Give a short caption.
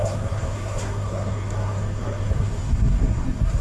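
Spring starter being wound with its hand crank: a few separate clicks.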